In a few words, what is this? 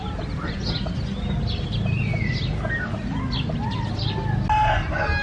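rooster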